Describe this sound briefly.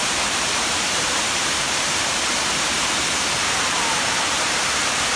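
Butte Falls, a wide tiered waterfall, rushing steadily with an even, unbroken sound of falling water.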